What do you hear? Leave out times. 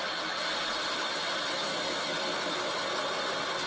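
A valve seat machine's spindle turning a milling cutter as it bores the counterbore for a valve seat insert into a 1967 Honda CB77 cylinder head.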